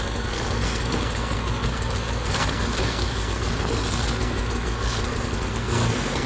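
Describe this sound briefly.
Snowmobile's two-stroke engine running at low throttle as the sled is driven off a trailer ramp.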